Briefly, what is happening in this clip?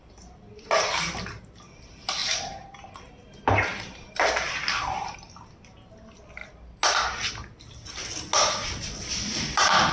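Steel spoon stirring a thick yogurt marinade through raw chicken pieces in a stainless steel bowl: wet squelching and scraping strokes, short and irregularly spaced.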